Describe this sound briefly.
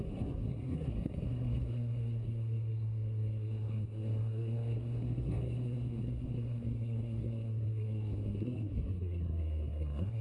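Rally car engine running hard at steady revs, with road and wind noise.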